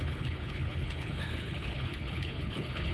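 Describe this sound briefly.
Steady engine and road noise inside a moving car's cabin: a low hum over tyre noise.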